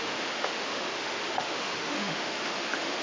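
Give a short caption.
Steady outdoor background hiss, like distant running water or wind, with a few faint clicks.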